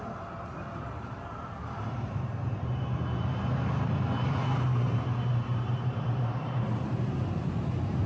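A motor vehicle passing on a street, its engine hum and tyre noise growing louder up to about halfway through.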